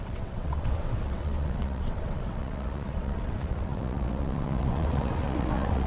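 Steady low rumble of a vehicle moving slowly along a street, with traffic noise around it.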